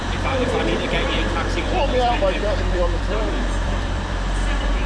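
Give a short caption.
Steady low hum of a stationary LNER Azuma train standing at the platform with its doors open. Indistinct voices can be heard over it.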